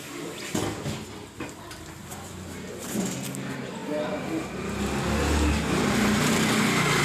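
Indistinct voices in the background, with a rush of noise that builds and is loudest near the end.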